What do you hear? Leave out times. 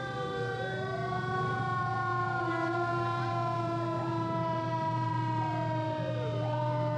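Fire truck sirens.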